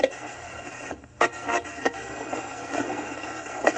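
Portable AM/FM radio giving out steady static hiss broken by short crackles and snippets of sound, listened to for a yes-or-no answer. The static briefly drops out about a second in.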